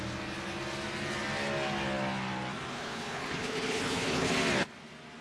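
Race car engine running, then climbing steadily in pitch and loudness as it accelerates from about two and a half seconds in. It cuts off suddenly about four and a half seconds in and comes back a second later at a steady pitch.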